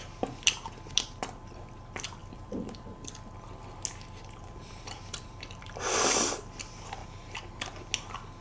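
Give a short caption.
Close-miked eating of ice cream from a cone and a cup: scattered wet mouth clicks, smacks and bites.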